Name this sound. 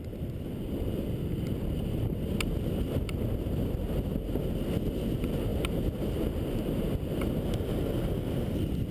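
wind noise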